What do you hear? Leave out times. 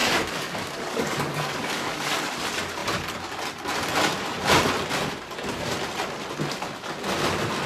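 Broken plaster and brick rubble being gathered up by hand and dropped into a plastic builder's bag: a busy run of rustling, scraping and clattering, with a few louder knocks.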